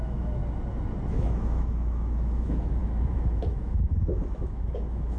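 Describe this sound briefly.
Running sound heard inside a Tokyo Metro 02 series subway car with Toshiba IGBT-VVVF drive, as the train nears a station: steady wheel and track rumble.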